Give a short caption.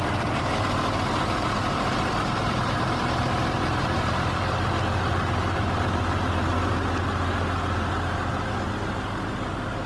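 New Holland T6050 tractor's six-cylinder diesel engine running as the tractor drives away.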